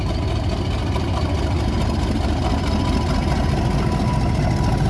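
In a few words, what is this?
diesel locomotive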